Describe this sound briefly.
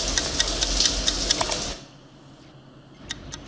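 Soundtrack of a video ad played over a hall's sound system.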